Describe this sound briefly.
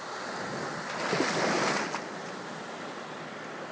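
Mediterranean surf breaking on a sandy beach.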